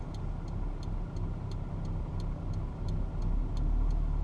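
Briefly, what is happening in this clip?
Toyota 2GR-FE 3.5-litre V6 in a mid-engine MR2, heard from inside the cabin.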